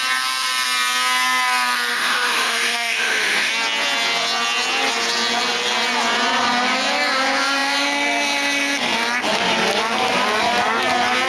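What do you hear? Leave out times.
Watercross snowmobile engines racing across open water, their high engine notes rising and falling as the riders work the throttle.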